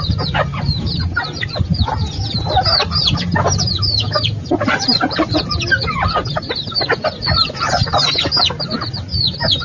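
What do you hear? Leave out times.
A flock of hens and a rooster clucking continually while they feed, many short overlapping calls, with a few sharp clicks scattered through.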